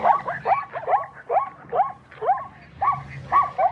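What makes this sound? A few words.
animal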